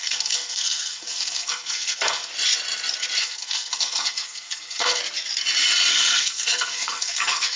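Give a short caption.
Drilled cores of soft refractory kiln brick being pried and snapped out by hand: crumbly scraping and rubbing, with a few sharp snaps as cores break free.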